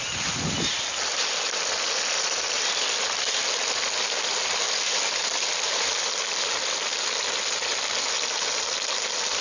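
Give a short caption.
Open wood fire crackling under a pot of simmering greens, a steady hiss with small crackles and a steady high tone throughout.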